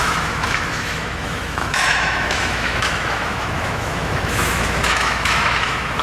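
Ice hockey play: skate blades scraping and carving the ice, with sharp clacks of sticks and puck throughout.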